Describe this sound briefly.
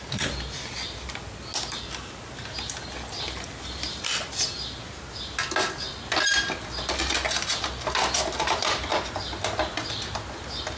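Irregular small clicks and taps of plastic parts and wire connectors being handled and fitted inside an opened Panasonic PT-AE700E projector.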